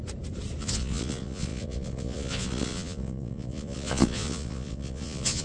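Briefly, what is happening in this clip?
Scattered short metallic clicks and scrapes from a hand tool working on a generator's cable terminal, over a steady low background hum.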